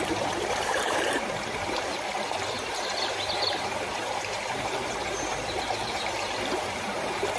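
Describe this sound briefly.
Stream water running steadily.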